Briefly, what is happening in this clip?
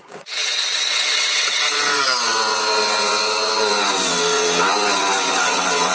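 Pencil scratching and rubbing on plywood while the outline of a mounting plate is marked.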